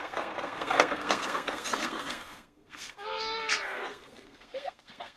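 A child's voice gives one drawn-out, wavering cry about three seconds in. Before it there are a couple of seconds of scraping and crunching noise on the snow.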